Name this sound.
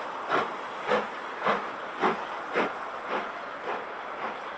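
steam locomotive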